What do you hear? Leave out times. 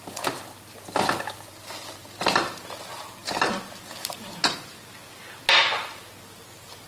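Pink silicone spatula stirring caramel-coated popcorn around a stainless steel saucepan.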